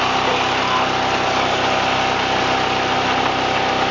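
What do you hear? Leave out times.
Small engine running steadily at idle.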